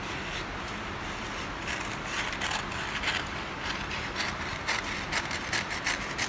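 Scissors cutting a sheet of paper in a run of short, quick snips, starting about one and a half seconds in.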